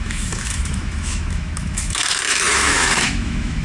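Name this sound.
packing tape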